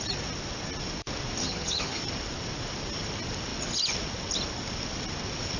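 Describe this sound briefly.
Eurasian tree sparrows at a feeder giving short, high chirps, about six of them.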